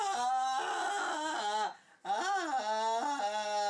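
A man singing two long, loud wordless notes, each sliding and wavering in pitch, with a short break about two seconds in.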